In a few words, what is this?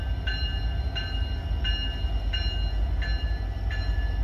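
locomotive bell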